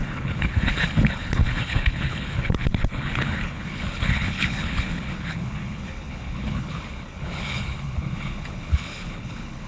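Fishing boat under way at sea: a steady low rumble and rush of water against the hull, with wind on the microphone. A couple of single sharp knocks come early, and a quick run of four louder sharp knocks comes about two and a half seconds in.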